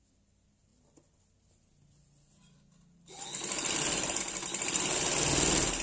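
Sewing machine stitching a seam through curtain fabric: a fast, even clatter of the needle that starts about three seconds in and stops shortly before the end.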